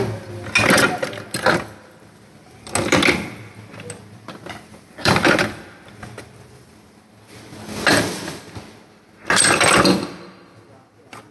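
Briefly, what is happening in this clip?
Metal engine parts, aluminium crankcase halves, gears and shafts of a small motorcycle engine, clattering and clinking as they are handled and set down in a plastic tub.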